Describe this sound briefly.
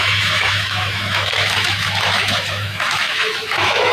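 Serrated knife sawing through a crisp toasted sandwich on a wooden cutting board: a run of crunching, scraping strokes.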